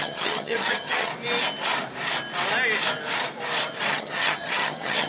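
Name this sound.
crosscut saw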